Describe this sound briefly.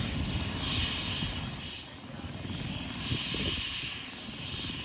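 Medical helicopter running on the ground: a steady turbine whine and rotor rush that swells and eases a couple of times.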